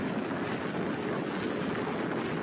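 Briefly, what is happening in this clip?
Wind rushing over a phone microphone on a moving motorcycle, a loud, steady roar that buries the road and engine noise beneath it.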